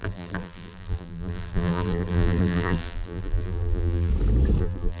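Scattered knocks and rustling in dry leaves and pine needles as a rider moves about on the ground after a fall, with low wind rumble on the microphone.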